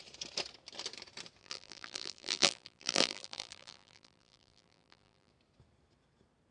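Foil wrapper of a trading card pack being torn open and crinkled by hand, a quick run of crackles and tearing noises that stops about three and a half seconds in.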